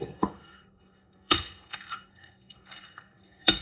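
Eggs being cracked one after another: two sharp shell cracks about two seconds apart, with softer crackles of shell breaking open between them.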